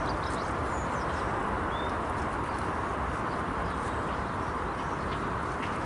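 Steady outdoor background hiss and rumble, with a few faint bird chirps in the first couple of seconds.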